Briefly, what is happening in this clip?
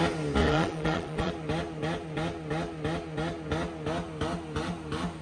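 A car engine starting.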